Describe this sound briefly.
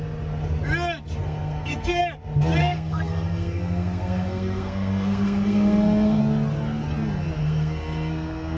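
Car engines droning at motorway speed, heard from inside a 1990s Honda Civic's cabin. The engine note climbs and drops a couple of times as the throttle changes, over road and wind noise.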